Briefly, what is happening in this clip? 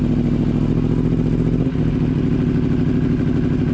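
Superbike engine running steadily at low revs.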